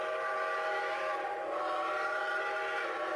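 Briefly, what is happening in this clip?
Steam whistle of a Shay geared steam locomotive blowing a long, loud chord.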